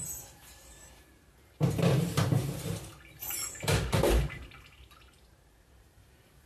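Two bursts of kitchen handling noise, each about a second long, about one and a half and three and a half seconds in; the second ends with a dull low thump.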